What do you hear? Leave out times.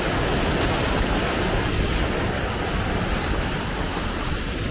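The flood-swollen Schuylkill River rushing and churning, with a steady rush of water and wind buffeting the microphone.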